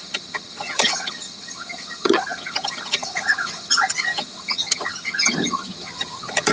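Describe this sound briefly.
Small metal clicks and taps from a mantel clock's brass bezel door and hands being handled as the hands are taken off the dial. There are a few sharp clicks at uneven intervals, with fainter taps between them.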